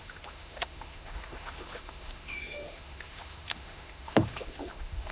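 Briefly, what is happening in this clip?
Canoe paddling.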